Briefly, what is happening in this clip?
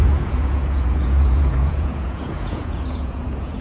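Outdoor background: scattered short bird chirps over a steady low rumble.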